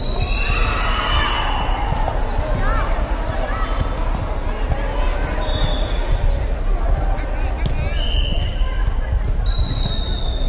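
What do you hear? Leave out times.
Air volleyball rally in a gym hall: the light ball being struck, players calling out to each other, and short high squeaks scattered through.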